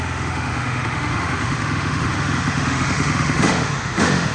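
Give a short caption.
A 2017 Kawasaki KX450 single-cylinder four-stroke, fitted with an Akrapovic titanium full exhaust system, running on its stand.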